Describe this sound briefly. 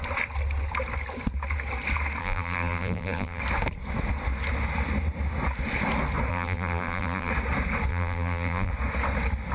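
Surf and whitewash rushing over a GoPro camera housing on the nose of a surfboard, with a deep rumble of water buffeting the housing.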